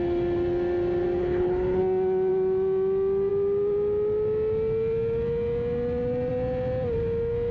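Racing sportbike engine heard onboard at speed, its pitch climbing slowly under hard acceleration, then dropping a step about six and a half seconds in at an upshift, with steady wind rush.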